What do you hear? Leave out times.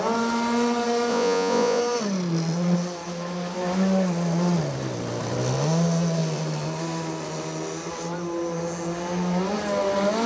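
A radio-controlled model watercraft's motor running.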